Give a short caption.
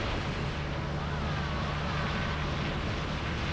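Vehicle driving on a paved road: a loud, steady low engine and road rumble with slowly gliding whine tones.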